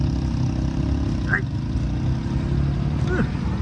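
Hero XPulse 200 motorcycle's single-cylinder engine idling steadily.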